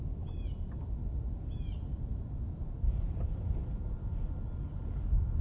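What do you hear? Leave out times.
Low rumbling wind and water noise around a small anchored fishing boat.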